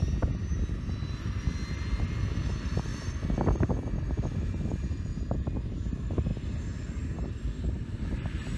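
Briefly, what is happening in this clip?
Turbomeca Arriel turboshaft engine of an AS350 B2 AStar helicopter starting: a whine rises steadily in pitch as the gas producer spools up and the engine lights off, over a heavy low rumble. The main rotor is driven only through a free power turbine, with no clutch, so it is not yet turning with the engine.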